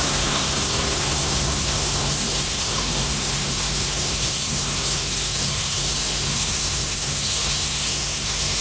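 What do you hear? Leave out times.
Steam hissing steadily from a standing steam locomotive, an even unbroken hiss with no chuffing.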